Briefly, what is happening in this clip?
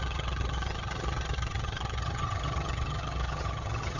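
Swaraj 744 FE tractor's three-cylinder diesel engine running steadily under load as it pulls a nine-tine cultivator through the soil.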